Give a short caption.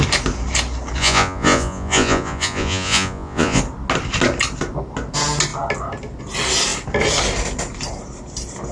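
Eating sounds: stainless metal chopsticks and a spoon clicking against bowls, many short scattered clicks, with soft chewing.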